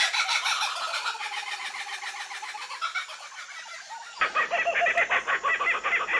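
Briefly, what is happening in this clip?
Laughing kookaburras calling: a rapid, cackling, laugh-like call that rises and falls in long rolling passages.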